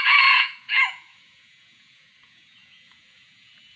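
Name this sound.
rooster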